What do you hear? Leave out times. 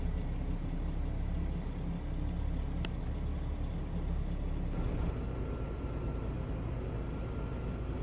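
Volvo semi truck's diesel engine running steadily under load, heard from inside the cab as a low, even drone.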